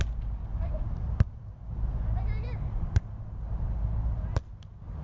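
A volleyball being struck back and forth in a rally on a sand court: about six sharp smacks, spaced a second or so apart, over a steady low rumble. A faint shout comes in the middle.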